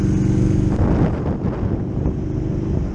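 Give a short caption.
Motorcycle engine running at a steady cruise, heard from on board, with a few short gusts of wind noise on the microphone.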